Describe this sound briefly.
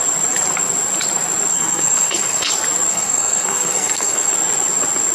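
A single insect droning a steady, unbroken high-pitched tone.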